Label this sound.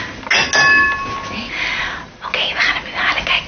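glass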